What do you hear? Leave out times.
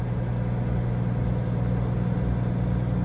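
Diesel engine of a Peterbilt 379 semi truck running steadily under way, hauling a loaded flatbed, with a low, even engine drone.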